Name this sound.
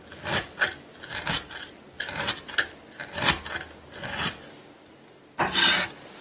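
kitchen knife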